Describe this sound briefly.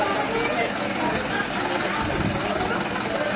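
Several people talking over outdoor street noise.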